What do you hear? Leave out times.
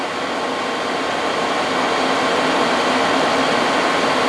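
Vevor 8,000-watt diesel air heater's blower fan running on in its cool-down cycle after shutdown.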